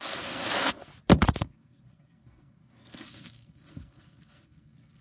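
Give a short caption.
Close handling noise of a tablet being picked up and moved about.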